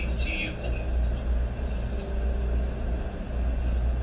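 A steady low rumble, with a brief snatch of a voice at the very start.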